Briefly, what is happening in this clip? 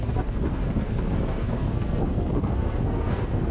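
Steady wind rumble on the microphone of a 4x4 driving along a sand beach, with surf breaking alongside.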